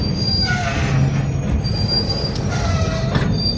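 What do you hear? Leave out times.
Amtrak flatcars loaded with concrete railroad ties roll past close by, their steel wheels squealing on the rail in thin high tones that come and go. The squeal rides over the steady rumble of the wheels, with scattered sharp knocks and clanks from the cars.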